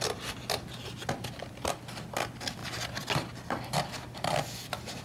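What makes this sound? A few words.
scissors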